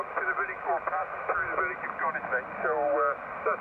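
A distant amateur radio operator's voice received over HF on a Yaesu FT-817 transceiver and heard from its speaker: narrow, thin-sounding speech over a steady hiss.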